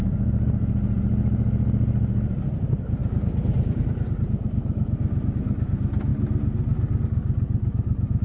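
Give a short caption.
Triumph Bobber's 1200 cc parallel-twin engine running in city traffic.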